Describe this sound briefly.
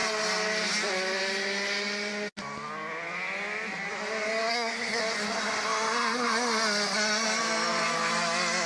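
Go-kart engines running on a track, revving up and down again and again as the karts brake into and accelerate out of corners, over a steadier lower engine note.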